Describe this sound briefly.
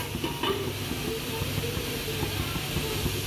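Steady hiss of water at a full boil in a stainless-steel idli steamer.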